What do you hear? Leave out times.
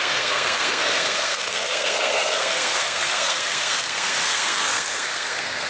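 Model electric trains running on the layout's track close by.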